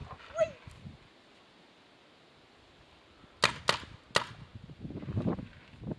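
A paintball marker fires three quick shots a little past the middle: sharp pops about a third of a second apart.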